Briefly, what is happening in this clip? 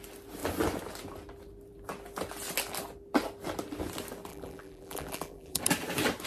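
Rustling and crinkling of a shopping bag and packaged purchases being handled, with scattered light knocks and clicks, over a faint steady hum.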